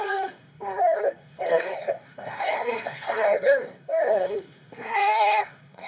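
Baby fussing and crying in short, high-pitched cries while straining to roll over from his back, pausing briefly, then drawing out into two longer cries near the end.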